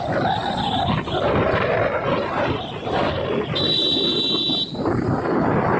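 Road traffic noise heard while riding through city streets. Engines and rushing air run throughout, and a vehicle horn sounds for about a second just past the middle.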